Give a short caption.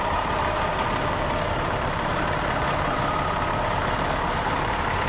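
Diesel engine of a Van Hool coach bus idling steadily, a low rumble with a steady whine over it.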